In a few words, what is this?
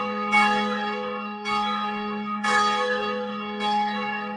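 church bell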